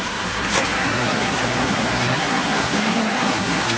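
Rock-crawling Jeep's engine running steadily under load as it climbs a steep rock ledge, with one sharp knock a little under a second in.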